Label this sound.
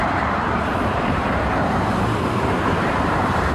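traffic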